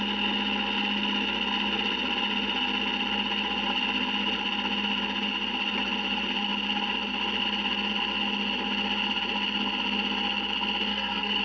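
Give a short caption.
Milling machine cutting the inside of a thick metal T6 exhaust flange with an end mill.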